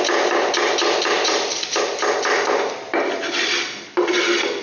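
Chef's knife chopping spring onions on a plastic cutting board, about four quick strokes a second, then the blade scraping across the board twice near the end as the slices are swept off into a tray.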